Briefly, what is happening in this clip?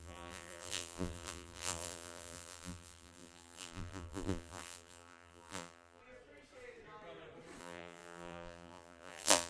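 Plastic shrink wrap being torn off a sealed trading-card box and crumpled, with the crackle of handling and a few knocks as the box is moved.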